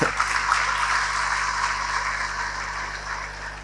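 Audience applauding and laughing after a joke, dying away over the last second or so.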